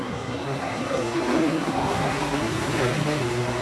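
Street traffic: a car engine running under a steady rumble of road noise that grows louder about one and a half seconds in, with faint voices.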